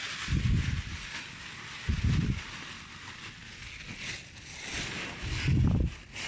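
Plastic bin bags and crisp packets rustling and crinkling as they are handled, with a few dull thumps.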